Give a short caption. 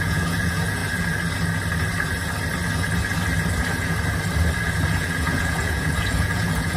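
Miele W4449 front-loading washing machine tumbling a wash load: water and wet laundry sloshing in the drum, with a steady whine underneath throughout.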